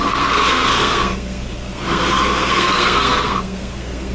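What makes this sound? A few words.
breathing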